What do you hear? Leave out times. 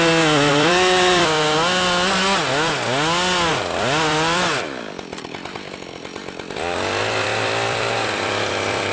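Husqvarna 572 XP two-stroke chainsaw cutting into a tree trunk at full throttle, its engine pitch dipping and recovering as the chain loads up in the wood.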